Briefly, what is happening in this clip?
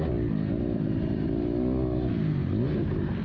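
Honda CRF250R motocross bike's four-stroke single-cylinder engine being ridden hard, the revs climbing and dropping off again and again as the throttle is opened and shut.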